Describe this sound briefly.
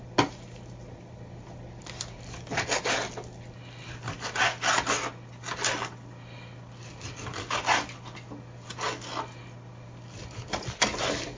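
Metal meat grinder working through raw chicken breast: irregular scraping and rubbing bursts as the auger and blade turn.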